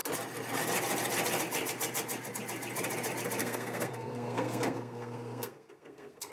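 A hole saw in a drill press cutting into a thick block of very hard wood: a steady motor hum under a loud, rasping cut for about five seconds. It stops abruptly as the saw is pulled up out of the hole, one plunge of the up-and-down pecking needed to clear chips so the saw doesn't bind and overheat.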